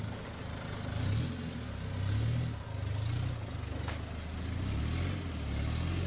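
Off-road 4x4 engine working under load, its revs rising and falling several times before holding steadier for the last couple of seconds. There is a short click about four seconds in.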